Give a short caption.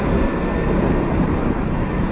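Steady wind and road noise on the microphone of a moving Ather 450X electric scooter at about 50 to 60 km/h.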